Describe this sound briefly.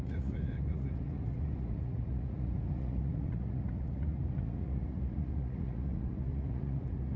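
Steady low drone of a heavy truck's engine and tyres heard from inside the cab at highway speed, with faint intermittent voices over it.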